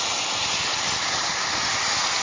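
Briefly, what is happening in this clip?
Langmuir Systems Crossfire XR CNC plasma table cutting steel plate: the plasma torch's loud, steady hiss, broken by five brief gaps.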